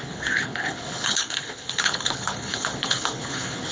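Small paintbrush tapping and scraping against a plastic paint palette while mixing paint, a scatter of light, irregular clicks with a small cluster about a second in.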